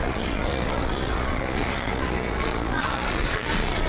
Tiantong Road Station, Shanghai - Toward the subway station
From shopping malls to metro station, The sound of the crowd, Station broadcast messages, Binaural recording, Zoom H6+ Soundman OKM II